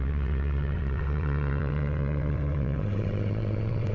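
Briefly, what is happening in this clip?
Car engines running at low revs, heard from inside a car: a steady drone whose pitch shifts a few times as cars pull out and drive past.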